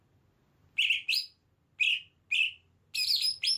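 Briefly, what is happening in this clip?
Caged male cucak ijo (greater green leafbird) singing in loud bursts: sharp chirps and whistled notes.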